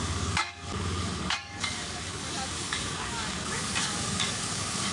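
Sliced onions sizzling in foaming butter on a large flat iron griddle (tawa), with a metal spatula scraping and clicking against the pan as the onions are spread. The sizzle breaks off briefly twice in the first two seconds.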